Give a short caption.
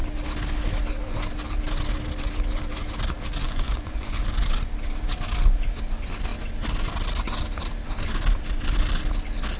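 Graphite pencil scratching on drawing paper in quick, short, repeated shading strokes, with a faint steady low hum underneath.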